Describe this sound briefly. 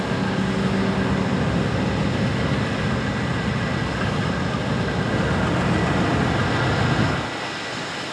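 Steady hum and hiss of the Amtrak Silver Meteor passenger train standing at the platform, its equipment running while it waits.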